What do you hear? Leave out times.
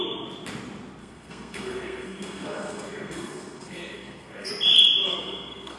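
Basketballs bouncing over and over on a gym floor, with voices in the background of a large hall. Three short high-pitched tones cut through.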